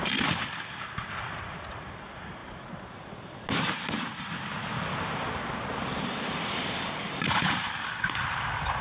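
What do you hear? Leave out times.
Fireworks display.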